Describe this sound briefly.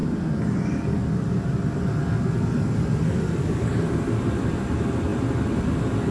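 Steady low rumbling hum of a running shop unit heater, its fan blowing continuously.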